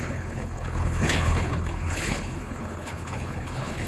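Backhoe loader's diesel engine running with a steady low drone that weakens about halfway through, with people talking in the background.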